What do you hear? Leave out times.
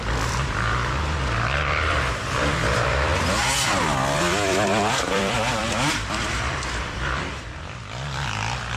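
Off-road dirt bike engines running hard, revving up and down several times.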